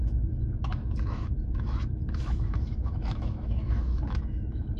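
Close-up eating sounds: chewing, with plastic forks scraping and clicking against plastic takeout trays as rice and fish are scooped up, over a steady low hum.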